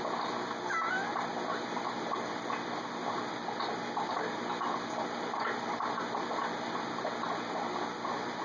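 A cat gives a short meow about a second in, over the steady trickling and ticking of aquarium water.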